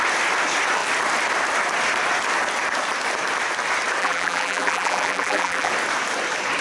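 Audience applauding steadily: dense, even clapping from a seated crowd after a performance.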